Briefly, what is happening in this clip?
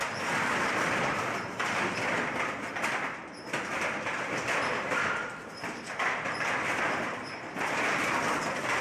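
Metal rolling shutter being worked by hand, its corrugated slats rattling and clattering in a series of irregular bursts, with occasional knocks.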